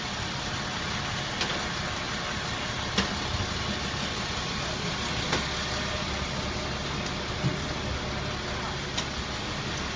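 Steady engine idling and street-traffic hum, with a few short sharp clinks several seconds apart.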